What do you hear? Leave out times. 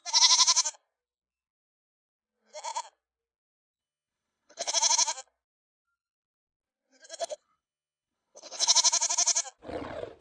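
Young goats bleating.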